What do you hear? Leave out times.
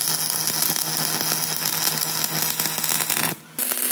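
Stick (arc) welding on steel.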